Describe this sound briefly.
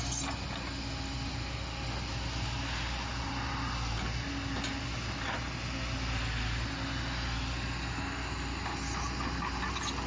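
Kobelco SK140 crawler excavator's diesel engine running steadily as it digs and scrapes soil, with occasional short knocks.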